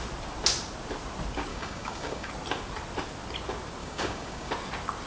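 A person chewing food, faint, with small irregular clicks and ticks from the mouth, one sharper click just under half a second in.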